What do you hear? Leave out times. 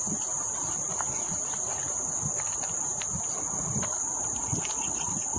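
Insects singing in a continuous high-pitched drone that holds steady without a break.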